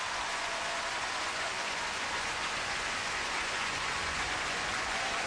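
Large arena crowd applauding steadily in an ovation at the end of a figure skating program.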